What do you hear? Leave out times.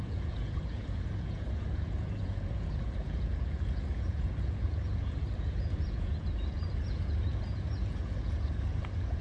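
Steady low rumble inside a moving vehicle, with no voices.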